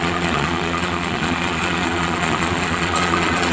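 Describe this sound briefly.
Diesel-electric locomotive of a shunting passenger train running at low speed across the station tracks, heard from a distance as a steady engine sound.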